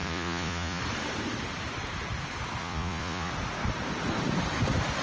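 Rough sea surf breaking steadily on a shingle beach, with wind buffeting the microphone in low gusts that grow stronger in the second half.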